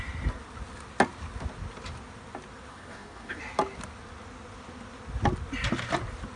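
Honeybees buzzing around an open hive, with several sharp knocks and clinks as metal cans are handled and lifted off the hive top, the loudest cluster near the end.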